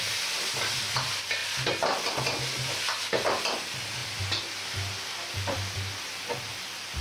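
Stir-fry sizzling in a carbon-steel wok over a gas flame, with a metal wok ladle scraping and knocking against the wok as the sauce-coated food is tossed. The sizzle eases a little in the second half.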